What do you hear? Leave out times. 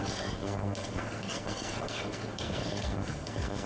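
Chopped onions sizzling as they fry in butter in a stainless steel frying pan, stirred with a metal spoon that scrapes and clinks against the pan. The onions are being fried to a golden crust.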